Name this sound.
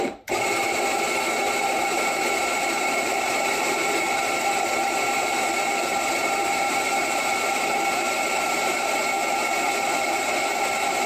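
coffee grinder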